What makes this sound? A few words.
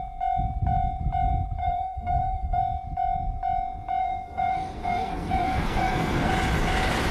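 crossing bell, train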